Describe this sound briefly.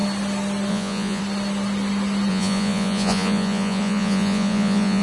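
Six-spindle double end tenoner running: a loud, steady machine hum over a constant hiss, with a few faint clicks.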